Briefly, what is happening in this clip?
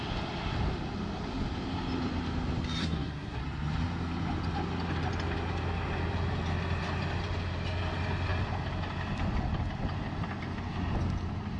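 Heavy equipment engine running steadily with an even, deep hum.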